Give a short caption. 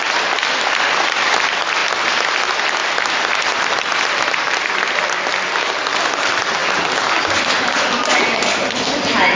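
A concert audience applauding steadily and without a break.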